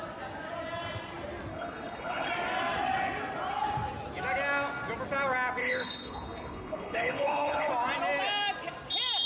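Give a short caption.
Shouting voices echoing in a school gym during a wrestling match.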